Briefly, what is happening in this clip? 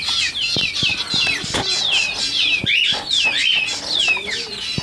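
A flock of rose-ringed parakeets calling with many short, quick chirps and squawks throughout while they feed, broken by a few brief sharp noises.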